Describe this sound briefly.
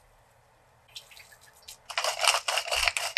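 A kitchen tap runs in a few bursts while cherry tomatoes are rinsed.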